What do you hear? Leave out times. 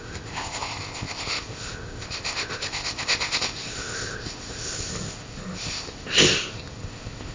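Pencil scratching on lined notebook paper in quick, repeated sketching strokes.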